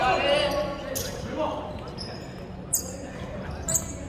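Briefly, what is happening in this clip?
Volleyball rally in a gymnasium: several sharp slaps of hands and forearms on the ball, with players shouting between contacts, all echoing in the large hall.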